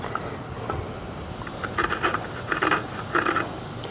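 A dull knife blade scraping shavings off a stick of fatwood: three short scrapes in the second half.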